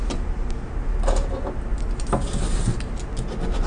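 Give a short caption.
Thin clear plastic toy bag crinkling and rustling in the hands as it is handled, in irregular crackles.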